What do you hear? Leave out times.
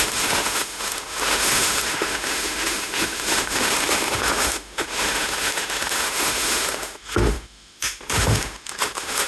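Plastic mailer bag crinkling and being torn open by hand.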